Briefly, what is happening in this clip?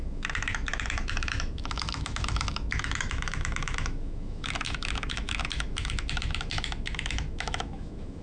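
Typing on a GHS.RAR mechanical keyboard with lubed, broken-in Cherry Hyperglide MX Black linear switches, GMK keycaps and a full aluminium plate. Rapid keystrokes come in bursts with short pauses between them.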